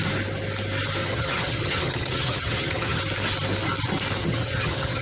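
Onions, green chillies and ground spices sizzling steadily in coconut oil in a nonstick pan as they are stirred with a spatula, with a few faint ticks. This is the sautéing stage, when the raw smell of the spices is being fried off.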